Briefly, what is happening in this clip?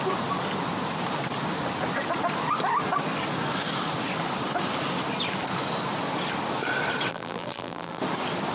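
Chickens clucking faintly in short calls.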